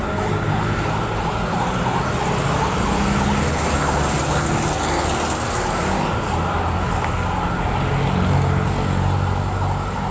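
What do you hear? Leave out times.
Road traffic passing, with a siren warbling rapidly and steadily over it.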